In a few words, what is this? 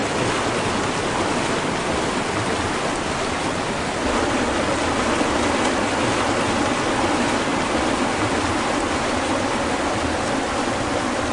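stream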